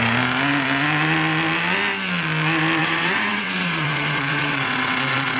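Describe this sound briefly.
Small two-stroke engine of a large-scale RC monster truck running at idle.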